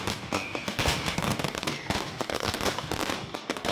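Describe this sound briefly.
Fireworks display going off without pause: a dense barrage of rapid bangs and crackling.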